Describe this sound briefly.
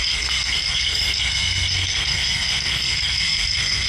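Night chorus of crickets and other insects.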